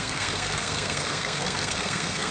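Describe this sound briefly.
A small waterfall trickling in thin streams from a mossy stone ledge into a still pond, splashing steadily onto the water surface.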